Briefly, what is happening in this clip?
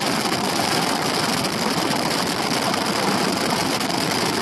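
Benelli TRK 702 X motorcycle's parallel-twin engine running at a steady cruise of about 90 to 100 km/h, under a steady rush of wind on the camera.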